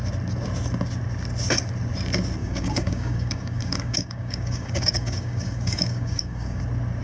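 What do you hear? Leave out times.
Fingers handling the wire harness and plastic-cased circuit board of an HKS turbo timer, making scattered small scrapes and clicks over a steady low hum.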